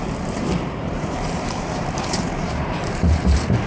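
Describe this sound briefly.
Fingers poking and pressing risen bread dough in an aluminium pot.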